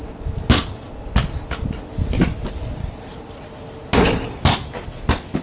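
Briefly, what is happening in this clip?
A basketball being shot at an outdoor hoop.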